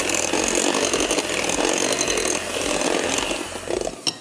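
Electric hand mixer running steadily, its beaters whipping a chocolate, butter and egg-yolk batter in a glass bowl; it winds down near the end.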